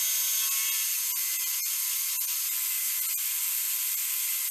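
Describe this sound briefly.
Milling machine face-milling a steel block: a steady high cutting hiss from the face mill's inserts, with a faint steady whine in parts.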